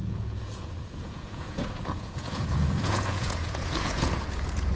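A Suburban SUV driving on a dirt road: a steady low rumble of engine and tyres, with clattering knocks and rattles from the bumps from about two seconds in.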